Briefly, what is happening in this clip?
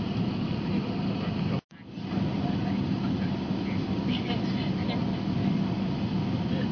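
Steady low cabin drone of an Airbus A380-800 in cruise at about 39,000 ft: engine and airflow noise heard inside the cabin.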